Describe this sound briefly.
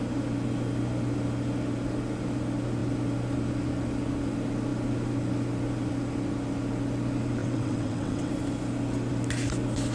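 Steady electrical hum over a fan-like background noise.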